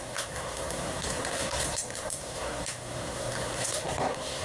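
Handling noise of a book and its packaging: irregular light clicks and crinkles, with a sharper tap about four seconds in.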